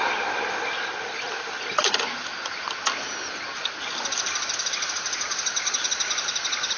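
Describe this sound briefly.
Handling of a small plastic tackle box and the metal fishing snaps inside it: scattered clicks and light rattles.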